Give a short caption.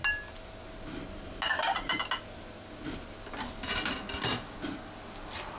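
Ceramic bowls and plates clinking and clattering as they are handled and set down on a stainless steel counter.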